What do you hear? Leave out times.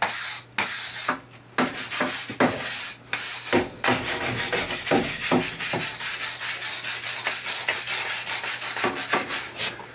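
Rapid back-and-forth scraping and rubbing strokes on a concrete foundation wall, with the surface along the crack being cleaned for epoxy injection.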